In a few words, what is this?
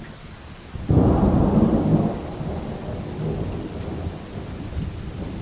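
thunder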